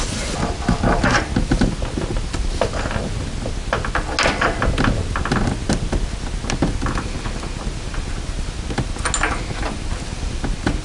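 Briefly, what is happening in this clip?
Double-roller steel timing chain and sprocket being handled and fitted by hand: scattered light metallic clicks and clinks of chain links and sprocket, a few sharper knocks among them.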